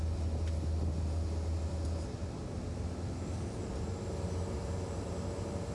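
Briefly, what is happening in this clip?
Engine and road noise of a moving vehicle heard from inside, a steady low drone with a faint engine hum that drifts slowly in pitch.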